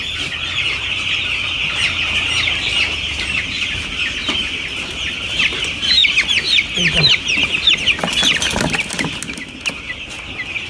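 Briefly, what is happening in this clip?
A flock of 11-day-old broiler chicks peeping continuously, many short falling peeps overlapping.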